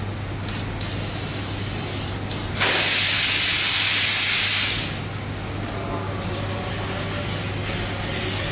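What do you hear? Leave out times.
Airbrush spraying paint, air hissing from the nozzle in short trigger bursts.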